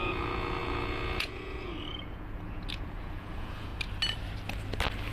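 A 24 V electro-hydraulic backpack pump whines steadily as its hydraulic shears bite into a steel rod, which snaps with a sharp crack about one and a half seconds in; the whine then winds down. A few metallic clinks and knocks follow as the shears and cut pieces are handled, the loudest about five seconds in.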